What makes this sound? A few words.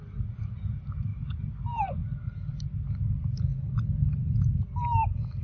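monkey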